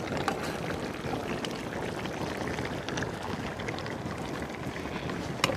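Large pot of curry simmering: a steady bubbling hiss with scattered small pops. Two or three sharp knocks come near the end.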